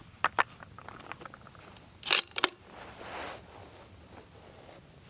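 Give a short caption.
Metallic clicks and clacks of a bolt-action rifle being loaded between shots: a cartridge handled from the ammo box and the bolt worked.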